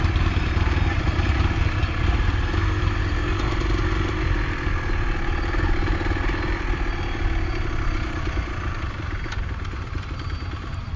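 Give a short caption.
Dirt-bike motorcycle engine running steadily at a low cruising pace, heard from on the bike, its pitch wavering slightly with small throttle changes, under a steady low rumble of wind noise.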